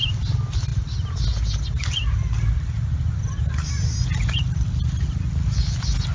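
A bird chirping: a short high call repeating about every two seconds, with a brief fluttering trill near the middle, over a steady low rumble and a few faint clicks.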